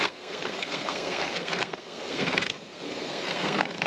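Old scrap boards being pulled and shifted on a wood pile: dry wood and debris rustling and scraping, with a few louder bursts of handling noise.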